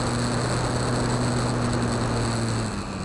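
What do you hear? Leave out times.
Multiplex EasyGlider RC plane's electric motor and propeller running steadily in flight, heard from an onboard camera: a steady hum with a high whine over a constant hiss.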